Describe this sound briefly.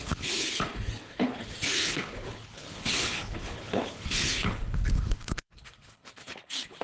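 Hand-pumped vacuum fluid extractor being worked to suck engine oil up a jet ski's dipstick tube.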